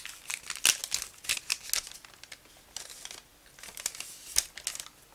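Crumpled paper crinkling as it is unfolded by hand: a quick run of sharp crackles, a short lull about two and a half seconds in, then more crackling.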